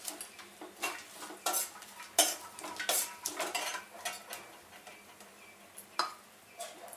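Steel spoon scraping and knocking against a stainless steel kadai as whole spices (bay leaves, dry coconut pieces, stone flower) are stirred and roasted. The strokes are irregular, about one or two a second, with a short lull a little past the middle.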